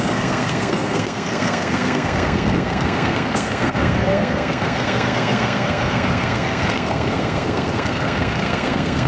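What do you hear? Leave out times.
Semi-truck diesel engine running steadily under load while slowly pulling a heavy trailer, with a couple of brief faint squeaks.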